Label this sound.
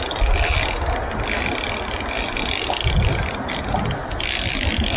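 fly reel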